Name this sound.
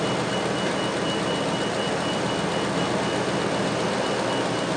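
truck engine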